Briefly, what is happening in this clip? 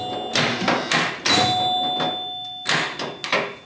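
1976 Gottlieb Surf Champ electromechanical pinball machine in play: chimes ringing as points score, over rapid mechanical clicking of score reels, relays, flippers and bumpers. The sound comes in several bursts with brief lulls between them.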